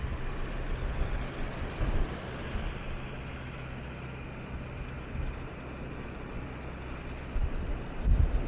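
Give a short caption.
A tractor engine running steadily, mixed with waves washing onto the shore and wind on the microphone.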